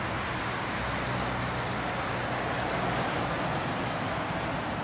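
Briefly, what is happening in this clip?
Road traffic: a steady wash of vehicle noise with a low engine hum underneath.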